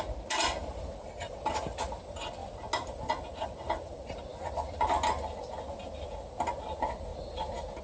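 Scattered light clicks and taps of small metal parts, sharpest about half a second in and again about five seconds in: a bolt and a thin hand tool knocking against the engine block as the bolt is set into its hole.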